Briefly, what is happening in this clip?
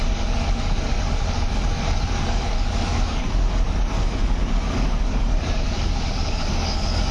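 Bus engine and road noise heard from inside the cab while cruising on a highway: a loud, steady low drone.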